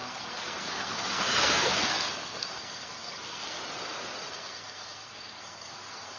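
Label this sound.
waves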